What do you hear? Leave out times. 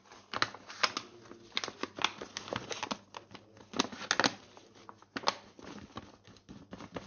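A paper flour bag crinkling and rustling in irregular crackles while flour is poured from it into a plastic bowl on a kitchen scale.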